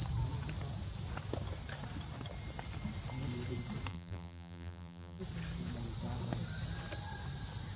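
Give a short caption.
A steady, high-pitched insect chorus drones without a break, with faint scattered clicks and rustles of small movements on dry ground.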